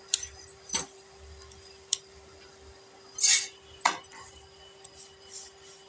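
Metal spatula clinking and scraping against a tawa as a paratha is lifted and pressed: a few sharp clinks about a second apart, and a longer scrape about three and a half seconds in, over a faint steady hum.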